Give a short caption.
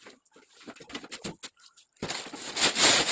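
Plastic packaging wrap rustling and crinkling as it is pulled and handled.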